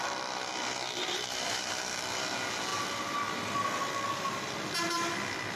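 Street traffic with vehicle engines running, and a short horn blast about five seconds in.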